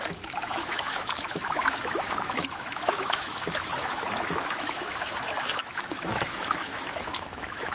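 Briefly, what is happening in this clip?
Kayak paddle with plastic blades working the water: splashing and trickling from the blades, with scattered light clicks. The paddle's plastic material is what gives it its clean sound.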